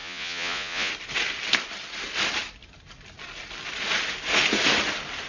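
Thin plastic packaging bag crinkling and rustling as a handbag is unwrapped and pulled out of it, in two long stretches with a sharp crackle about one and a half seconds in.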